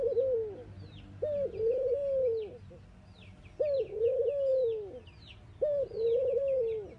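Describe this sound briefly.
Collared dove cooing.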